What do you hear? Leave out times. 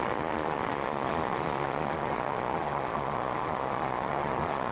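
Sea waves washing and breaking over low coastal rocks, a steady churning wash of surf. A faint, steady low hum runs underneath.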